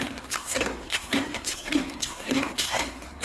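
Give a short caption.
Hard ice crunching and cracking as it is bitten and chewed, a rapid, continuous run of crisp crunches with a dull jaw thud under them.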